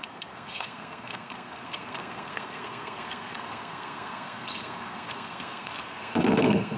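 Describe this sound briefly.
Clicks and knocks of a screwdriver and a small-engine carburetor being handled on a workbench as the main jet is worked out.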